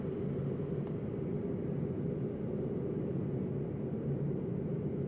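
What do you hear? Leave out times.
A vehicle's engine running, heard from inside the cab as a steady rumble with a constant low hum.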